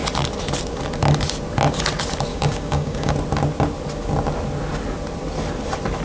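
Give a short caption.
Paper rustling and crinkling as hands fold and crease the wings of a paper airplane, with irregular sharp ticks and scrapes as fingers press the folds flat.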